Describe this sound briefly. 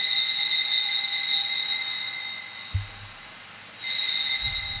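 Small altar bell rung at the elevation of the chalice after the consecration.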